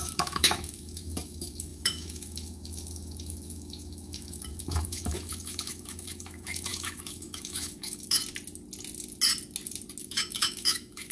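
A fork beating eggs with chopped vegetables in a bowl, clinking against the bowl's sides: a few scattered clinks at first, then quick, steady clinking from about halfway.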